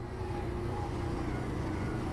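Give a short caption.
ATV engine running at a steady, even pitch with a low rumble.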